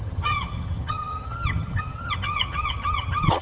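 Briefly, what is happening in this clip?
A run of separate animal sounds, one after another. First come several short pitched bird calls.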